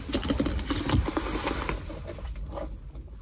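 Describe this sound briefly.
Soft rustling of clothing and small clicks and taps as a person shifts in a car seat and handles a drink bottle and a phone.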